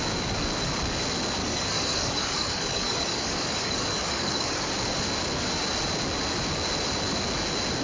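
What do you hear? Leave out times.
Steady road noise of a car crossing the Mackinac Bridge: an even hiss of tyres and wind, with a faint high whine held throughout.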